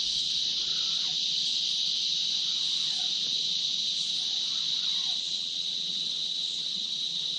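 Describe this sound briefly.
A steady, high-pitched drone of a chorus of insects from the bankside bush.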